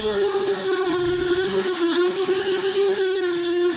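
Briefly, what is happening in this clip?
Walkera Runner 250 racing quadcopter's four brushless motors and propellers whining steadily, the pitch wavering and bending up and down as the throttle changes.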